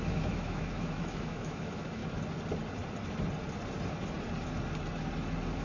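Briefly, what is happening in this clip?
Truck engine running and road noise heard from inside the cab while driving slowly on a gravel road: a steady low hum under a rough rumble.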